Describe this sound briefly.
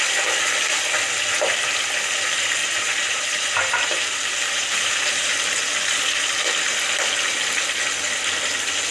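Browned onions, green chillies and whole spices sizzling in hot oil in an aluminium pot while being stirred. A spoon knocks and scrapes against the pot now and then.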